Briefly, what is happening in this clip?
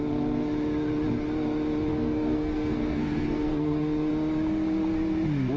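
Engine noise from a Kawasaki Z750R's inline-four with an aftermarket Shark exhaust, mixed with the V8 of a Ferrari 458 Spider running just ahead. The engines hold steady revs under road and wind noise.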